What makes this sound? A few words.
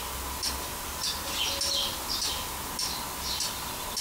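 clock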